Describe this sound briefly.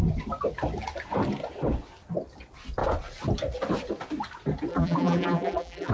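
Water slapping against the hull of a small boat on choppy sea, with irregular knocks and thumps on the boat as a hooked fish is swung aboard and lands on the deck.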